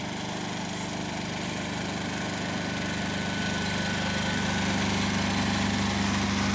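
Ride-on lawn tractor engine running steadily, growing louder as the tractor drives up and passes close by.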